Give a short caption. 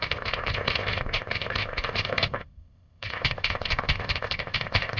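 Mchose GX87 mechanical keyboard with KTT Vintage White linear switches and Drop MT3 Camillo keycaps being typed on fast.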